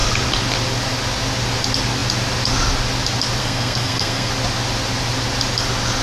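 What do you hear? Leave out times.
Scattered light clicks of computer input, mouse and keys, about a dozen spread irregularly over a steady low hum.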